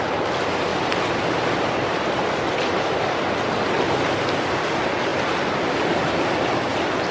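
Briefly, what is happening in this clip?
Steady, even rush of small waves washing on the shore.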